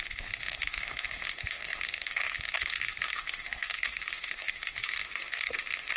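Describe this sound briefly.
Underwater sound picked up by a submerged camera.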